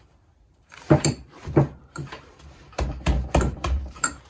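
Irregular metal clunks and knocks as the pistons and connecting rods of a 1957 Harley-Davidson flathead engine are pushed by hand to turn the engine over. A few single knocks start about a second in, then a quicker run of heavier clunks near the middle.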